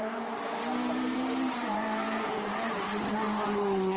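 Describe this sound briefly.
Hill-climb race car engines at full throttle as cars take a tight bend and accelerate away one after another. The engine note rises in pitch and drops back at each gearchange, again and again, over a steady droning tone.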